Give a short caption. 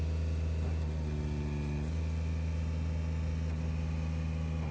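Engine of an Eastonmade log splitter running steadily under load.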